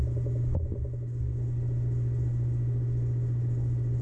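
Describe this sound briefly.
Loud, steady low hum with no pause, a fault in the recording's audio.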